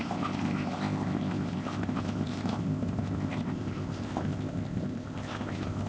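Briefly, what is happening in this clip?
A boat engine running with a steady low drone that pulses slightly, over irregular splashing and lapping of river water.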